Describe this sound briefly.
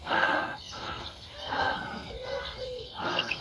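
Birds in a garden.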